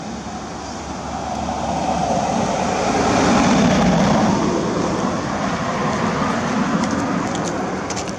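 A passing vehicle: steady traffic noise that swells to its loudest about three to four seconds in and then fades.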